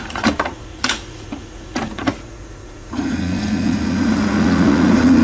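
Keurig single-serve coffee maker: a few sharp clicks as it is handled, then its pump starts brewing with a steady hum about three seconds in, the pitch lifting and dropping once near the end.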